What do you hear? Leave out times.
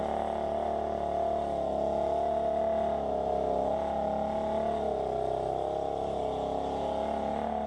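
ATV engine running while riding a dirt trail, its pitch rising and falling with the throttle.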